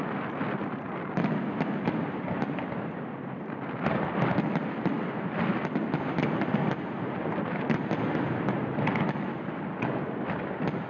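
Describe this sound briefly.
Aerial firework shells bursting in a rapid, unbroken barrage, loud overlapping bangs and crackles running together with no pauses between them.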